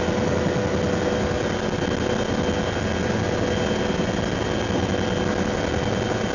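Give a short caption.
Bell 212 helicopter's twin turboshaft engines and main rotor running, heard from inside the cockpit: a steady high turbine whine over dense rotor and engine noise.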